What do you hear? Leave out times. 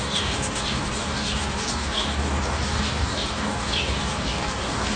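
Cheap single-bevel (chisel-ground) knife blade being stroked back and forth on a wet sharpening stone, a repeated scraping, while birds chirp over a steady low hum.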